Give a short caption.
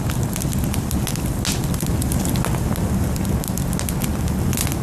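Wood fire burning in a fireplace: a steady low rush of flame under irregular sharp crackles and pops from the burning logs, with a few louder snaps scattered through.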